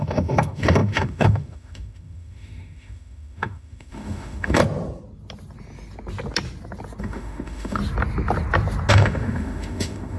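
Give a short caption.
Steel gear shafts, bearings and a drive chain clinking, scraping and knocking against one another and the transmission case as three shafts are worked into mesh together by hand. Irregular metallic clicks and clunks, with two sharper knocks in the later part.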